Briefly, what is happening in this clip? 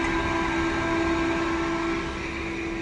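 Cooling fan blowing over a ZVS induction heater, making a steady whir with a constant hum tone and a few higher steady tones.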